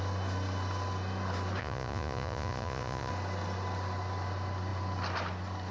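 Skid-steer loader engine running at a steady pitch, a low, even drone, with a couple of faint knocks. The sound cuts off abruptly just before the end.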